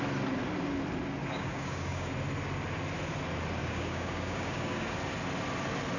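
Fire truck engine running steadily while driving, heard from inside the cab, with road and wind noise.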